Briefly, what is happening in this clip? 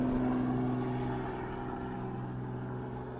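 Small helicopter flying away overhead, its rotor and engine drone fading steadily as it recedes.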